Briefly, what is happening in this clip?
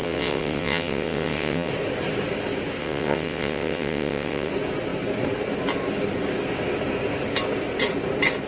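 Vegetables sizzling in a hot steel wok over a steady background hiss, with the metal ladles scraping and clanking against the wok as the food is stirred.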